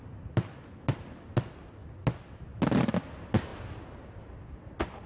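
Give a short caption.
Daytime fireworks display: an irregular series of sharp bangs from shells bursting overhead, a few heavier booms among them that echo.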